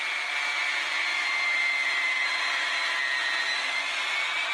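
Cordless drill spinning a reamer inside a cork rod handle to open up its bore, running steadily with a high motor whine that sags slightly in pitch partway through and recovers.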